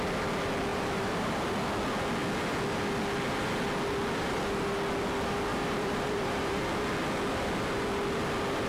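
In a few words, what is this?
motorcycle engine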